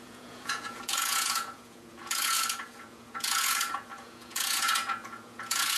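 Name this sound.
ratchet wrench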